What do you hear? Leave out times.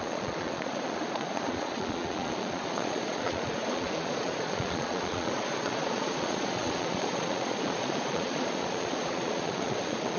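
Steady rush of a fast-flowing river running close below, with a few faint knocks of footsteps on the wooden boards of a footbridge.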